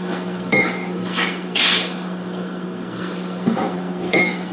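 A spoon knocking against the rim of a ceramic mug while an egg yolk is separated from its white: a few light clinks that ring briefly, and a sharper, louder knock a little under two seconds in. A steady low hum lies underneath.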